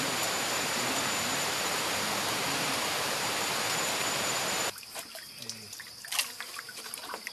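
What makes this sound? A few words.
stream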